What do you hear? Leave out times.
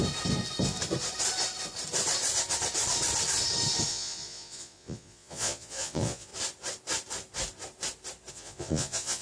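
Paintbrush scrubbing oil paint onto a stretched canvas in quick repeated back-and-forth strokes.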